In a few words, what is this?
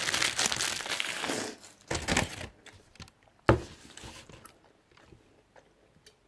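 paper packaging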